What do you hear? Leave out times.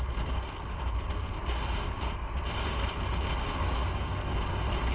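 Motorcycle riding at a steady speed: engine and wind noise on the bike-mounted microphone, a loud even rumble that stays steady.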